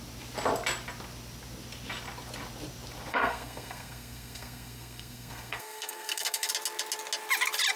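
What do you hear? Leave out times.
Small plastic parts and a cable being handled by hand: scattered clicks and taps.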